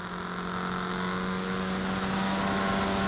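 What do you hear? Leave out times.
FX-79 flying wing's electric pusher motor and propeller running in flight at a steady pitch, with air rushing past the onboard camera.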